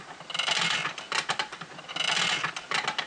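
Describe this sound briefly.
Wooden treadle spinning wheel turning at a steady pace.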